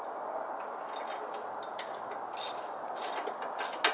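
Irregular light metallic clicks of a wrench working the steering stabilizer relocation bracket's bolts as they are tightened, the sharpest about four seconds in, over a steady low hiss.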